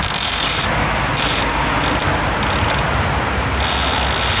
Poznan, Umoltowo, Bronislawa road - elastic fence
a fence made of a thigh, plastic netting squeaking and creaking in the wind.